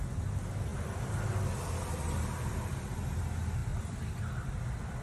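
Low, steady rumble of a car driving, engine and road noise heard from inside the cabin.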